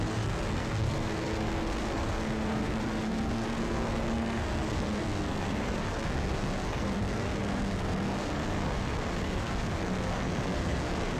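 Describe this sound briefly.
Electric RC Super Cub in flight, heard from its onboard camera: loud wind rush over the microphone, with the motor and propeller hum rising and falling in pitch with the throttle.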